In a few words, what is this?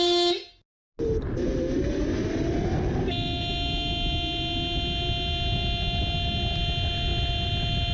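horn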